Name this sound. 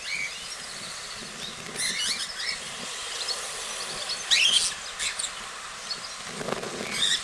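bird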